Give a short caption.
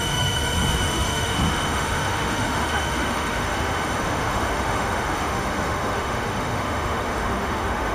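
An electric suburban train pulling out and running past, its wheels rumbling under a set of steady high whining tones.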